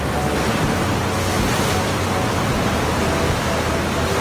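Sea waves surging against rocks and churning into foam at a blowhole, a steady loud rush of water without breaks.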